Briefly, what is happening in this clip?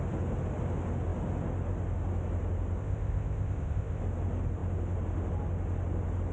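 A boat's engine running steadily, a low even drone under a haze of wind noise.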